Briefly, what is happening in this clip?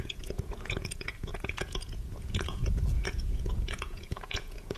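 Close-miked wet mouth sounds for ASMR spit painting: a dense, irregular stream of spitty lip and tongue clicks and smacks.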